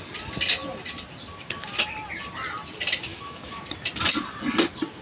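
A few faint clicks and clinks of a metal kettle and tongs handled on a wood-fired mud hearth, coming closer together and louder in the second half.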